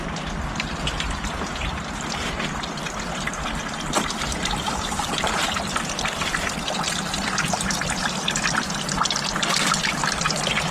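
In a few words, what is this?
creek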